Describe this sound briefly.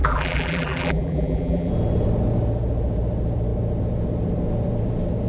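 Piper Warrior II's four-cylinder Lycoming engine droning steadily inside the cockpit on approach to land.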